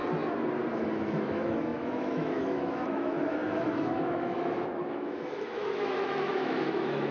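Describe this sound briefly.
Endurance racing motorcycles at speed on track, engines revving high with pitch climbing and dropping repeatedly through gear changes as bikes pass one after another.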